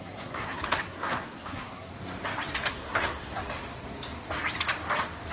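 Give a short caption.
Automatic tinplate sheet feeder of a can-making line running.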